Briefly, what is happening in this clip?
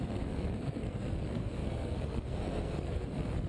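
Steady, loud wind noise from the airflow rushing over the microphone of a camera mounted on a hang glider in flight.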